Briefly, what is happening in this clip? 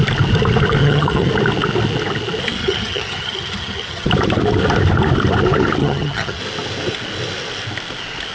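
A scuba diver's exhaled bubbles from the regulator, underwater.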